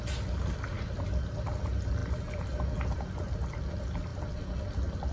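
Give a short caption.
Pot of butter, chicken-broth and vinegar sauce simmering on the stove: steady bubbling with small scattered popping ticks over a low hum.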